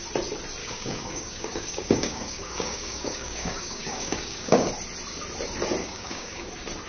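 Husky puppy pawing and pushing a small cardboard box across a stone tile floor: a handful of faint, scattered bumps and scrapes of cardboard on tile, the loudest about four and a half seconds in.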